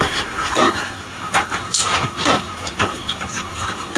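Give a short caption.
People eating by hand at a mukbang meal.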